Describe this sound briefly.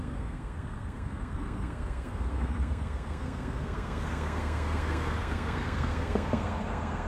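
Road traffic.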